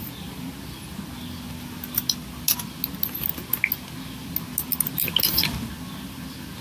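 Typing on a computer keyboard: two short runs of quick, faint key taps, the second run a little before the sixth second.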